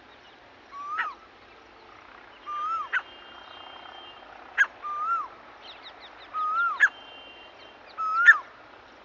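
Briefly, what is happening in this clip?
Male grey francolin calling.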